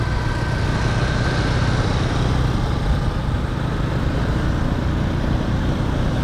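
Motor scooters running steadily along at riding speed, a continuous noisy rumble without breaks.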